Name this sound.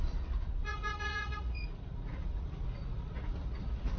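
bus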